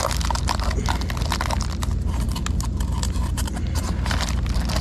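Irregular crackling and clicking of insulation material being handled and pressed into place, over a steady low hum.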